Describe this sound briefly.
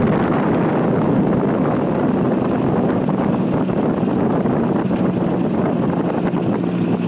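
Microlight trike's engine and propeller running, with wind rushing over the pod as it rolls along the runway and slows down.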